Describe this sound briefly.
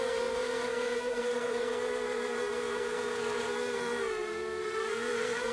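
FPV racing drone's electric motors and propellers whining steadily, heard from the craft's onboard camera. The pitch dips and climbs back several times as the throttle changes.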